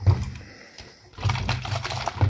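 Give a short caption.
Plastic soda bottle, the carbonate reaction bottle of a DIY citric-acid CO2 generator, clicking and crackling irregularly in the hand as it is gripped and swirled to mix. The crackles come in short runs.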